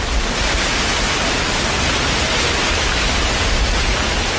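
Strong wind of a dust storm rushing steadily, buffeting the microphone with an uneven low rumble.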